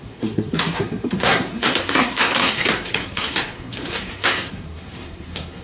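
Aluminium foil sealing tape crinkling and crackling as it is handled and pressed into a corner of the foam insulation board, a dense run of crackles and clicks lasting about four seconds and ending with one sharper click.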